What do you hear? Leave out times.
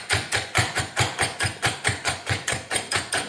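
A wire hand whisk beating egg whites and sugar in a glass bowl.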